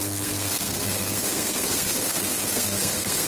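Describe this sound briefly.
Sliced onions sizzling in oil in a stainless steel pot as they are stirred with a wooden spoon, with a few light taps and scrapes of the spoon; the onions are loosening the browned meat residue from the bottom of the pan. A steady low hum runs underneath.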